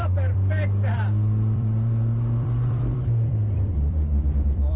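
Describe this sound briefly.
1991 Jeep Wrangler engine heard from inside the cab, pulling through the gears on a freshly replaced manual gearbox.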